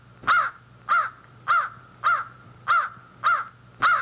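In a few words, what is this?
animal call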